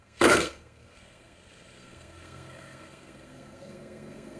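A 60-pound cast-iron tractor wheel weight set down on a steel wheel rim: one sharp, loud clank about half a second in. After it a low steady hum slowly grows louder.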